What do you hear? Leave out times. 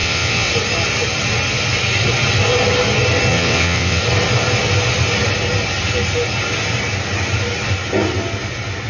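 O gauge model tank locomotive running slowly along the track: a steady hiss over a low rumble.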